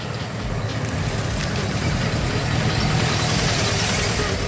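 A motor vehicle's engine running loudly close by, steady and a little louder toward the middle.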